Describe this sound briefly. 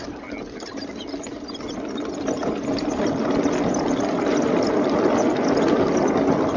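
Homebuilt wooden tank driving on grass, its dual NPC Black Max 3.8 HP electric motors and wooden-slatted tracks making a loud, steady hum.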